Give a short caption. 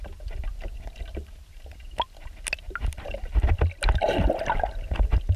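Water sloshing and splashing close to the microphone as a peacock bass is released by hand at the surface, with many small clicks over a low rumble.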